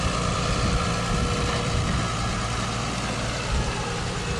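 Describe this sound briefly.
Claas Arion 610 tractor's six-cylinder diesel engine working under load while pulling a plough, running steadily and growing louder as the tractor passes close.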